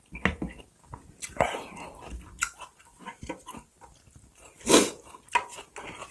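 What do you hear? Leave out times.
Close-up eating sounds: chewing and lip smacks, with a wooden spoon scraping and tapping in an aluminium lunchbox tin as the last of the spicy broth and rice is scooped up and slurped.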